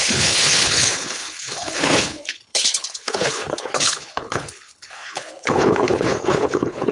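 Water sloshing and splashing in a plastic basin as turmeric roots are washed and rubbed by hand, in three bursts with short pauses between.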